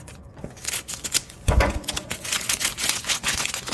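Foil Pokémon 151 booster pack wrappers crinkling and crackling as they are torn open by hand. A dull bump comes a little under two seconds in.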